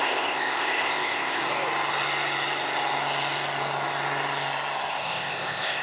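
Farm stock pulling tractor's diesel engine running hard and loud under load as it drags the sled. A high whine climbs in pitch around the start, then holds steady.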